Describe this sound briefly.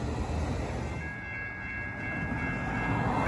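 Light rail train approaching and passing through a level crossing.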